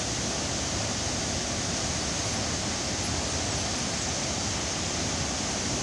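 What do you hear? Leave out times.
Ouzoud Falls pouring down a cliff: a steady, unbroken rush of falling water.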